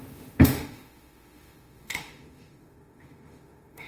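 A metal spoon knocking against the ceramic crock of a slow cooker while raw chili ingredients are stirred. There is one sharp, loud knock about half a second in, a lighter click about two seconds in, and a few small clicks near the end.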